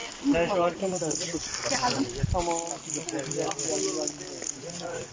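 Indistinct voices of several people talking, with a brief low thump about two and a half seconds in.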